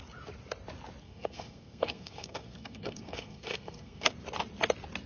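Emus pecking feed from a trough: irregular sharp taps and clicks of their beaks striking the feed and the trough, several a second, louder in the second half.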